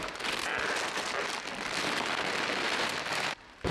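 Plastic wrap and foam packaging crackling and rustling as it is pulled and torn off a carbon-fibre hatch lid. It ends with a single thump just before the end.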